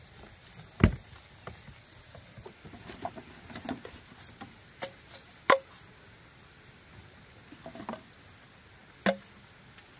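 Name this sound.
knocking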